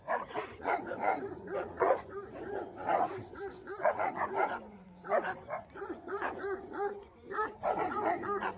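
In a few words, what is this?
dog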